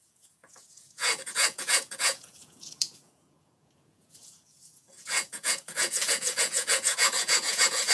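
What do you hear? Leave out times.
Carbon-steel four-way wood rasp scraping across a wooden board in quick back-and-forth strokes.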